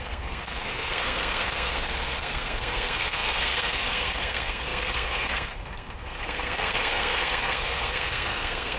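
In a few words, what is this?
ocean drum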